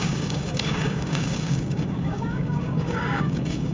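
Hands scooping and crumbling dry dirt, a gritty crackle of small grains and clods breaking, with a sharp click a little under a second in. Faint wavering calls sound in the background in the second half.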